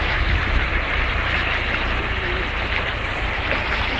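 Steady rushing of the Vistula's fast current in flood.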